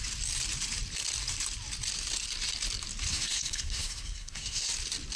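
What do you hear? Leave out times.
Dry leaves and twigs rustling and crackling.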